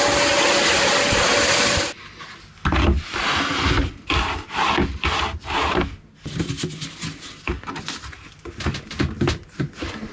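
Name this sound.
power tool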